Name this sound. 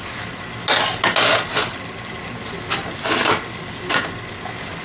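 handling noise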